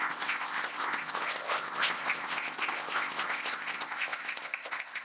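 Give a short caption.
Audience applauding.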